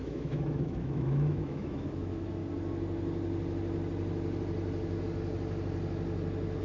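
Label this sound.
diesel engine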